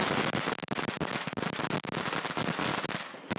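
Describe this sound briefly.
Firecrackers going off at ground level in a rapid, continuous barrage of loud cracks and bangs.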